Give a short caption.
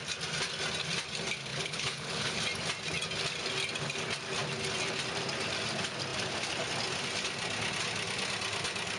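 Single-cylinder side-valve air-cooled petrol engine of a Dennis motor mower running.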